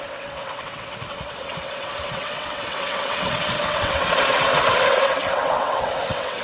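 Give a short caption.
Pro Boat Blackjack 24 RC catamaran's 3S electric motor whining steadily as the boat runs across the water.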